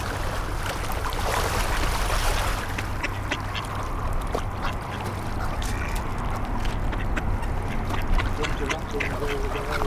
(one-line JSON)
{"title": "Lodmoor, Weymouth, Dorset, UK - feeding the birds", "date": "2013-01-13 15:14:00", "latitude": "50.63", "longitude": "-2.44", "altitude": "1", "timezone": "Europe/London"}